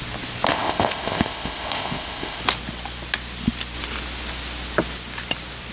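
Handling noises: scattered clicks and knocks, loudest about half a second in, as a plastic water bottle and a backpack are handled, with a few faint bird chirps.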